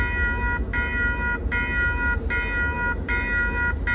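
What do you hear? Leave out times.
Railroad grade crossing bell ringing steadily in an even repeating pattern as a train approaches.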